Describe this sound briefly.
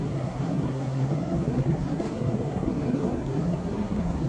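Car engine hum and tyre noise at a steady cruising speed, a continuous low drone.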